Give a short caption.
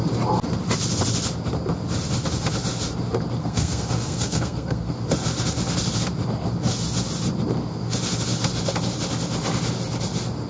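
Paper towel wiped by hand in repeated strokes across the inside of a wooden bowl, spreading friction polish.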